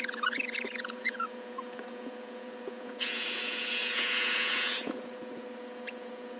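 A few short high squeaks in the first second or so, then a steady hiss that starts about three seconds in, lasts about two seconds and stops suddenly.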